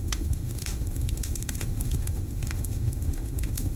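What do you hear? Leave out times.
Wood campfire crackling, with irregular sharp snaps and pops over a low steady rumble.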